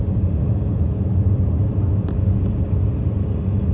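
Steady cabin noise of an airliner in flight: a constant low drone of engines and rushing air, with one faint click a little after two seconds in.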